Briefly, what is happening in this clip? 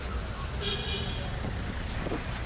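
Street traffic: motor vehicles driving past close by, over a steady low rumble.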